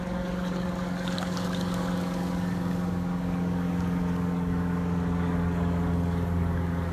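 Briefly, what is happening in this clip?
Low, steady hum of a boat engine running, its pitch drifting slightly.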